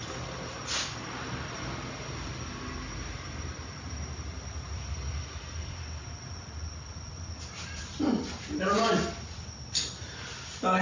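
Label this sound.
rumble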